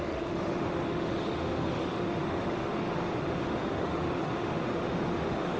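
Yanmar 6EY18LW six-cylinder diesel generator engine running steadily after a successful start: a loud, even engine noise with a steady hum.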